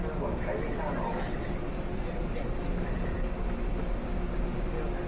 Minquan W. Rd. Station, Taipei City - waiting for the train
Minquan West Road Station, On the platform waiting for the train, Sony PCM D50 + Soundman OKM II
Zhongshan District, Taipei City, Taiwan, August 2013